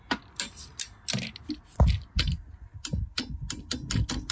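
Irregular metallic clicks and ticks of a ratcheting torque wrench and socket being worked onto a small bolt at a cramped turbocharger pipe flange, with one louder knock about two seconds in.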